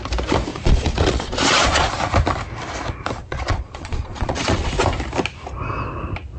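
A cardboard VHS sleeve being handled as a plastic videocassette is slid out of it: rustling, scraping cardboard with small plastic clicks, loudest about one and a half seconds in.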